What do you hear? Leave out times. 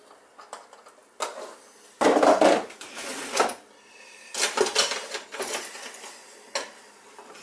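Clatter and scraping of a soup pot and metal utensils, a string of uneven knocks.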